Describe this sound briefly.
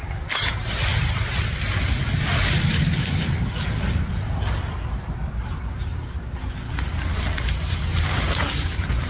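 Thin tent fabric rustling now and then as the fly is pulled out of its bundle, spread and lifted by hand.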